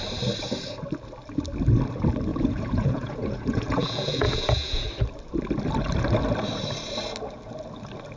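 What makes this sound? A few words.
scuba regulator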